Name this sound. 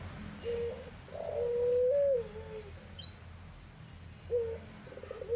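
dove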